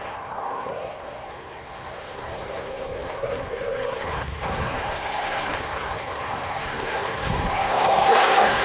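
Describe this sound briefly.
Homemade 3D-printed RC outrigger speedboat's motor whining as it runs across the water.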